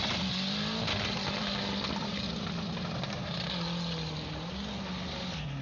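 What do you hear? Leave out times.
Volkswagen Gol engine held at high revs during a burnout and donuts. The revs repeatedly sag and climb back as the tyres spin.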